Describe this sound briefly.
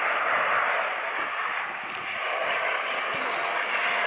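Jet engines of a Ryanair Boeing 737-800 passing close by.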